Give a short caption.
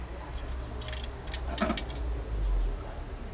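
Small metallic clicks, clinks and scrapes in scattered clusters as nuts and spring washers are handled and fitted by hand at the exhaust of a 66cc two-stroke bicycle engine.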